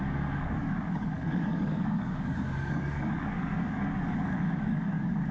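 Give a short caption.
Motorbike engine running while riding.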